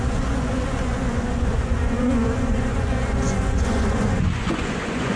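Honey bees buzzing in a mass around an opened hive, a hum that wavers up and down in pitch. A single short knock near the end.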